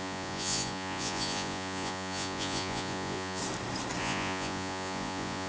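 Small plastic model-kit parts from a 1/144 High Grade Gunpla kit clicking and rattling as they are picked through and handled. A string of light clicks in the first three seconds, a few more later on, over a steady low hum.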